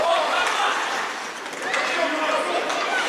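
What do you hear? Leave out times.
Live ice hockey game sound from the rink: many voices calling and shouting, with scattered sharp knocks and slams of sticks and puck against the boards.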